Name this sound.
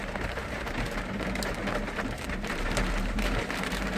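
rain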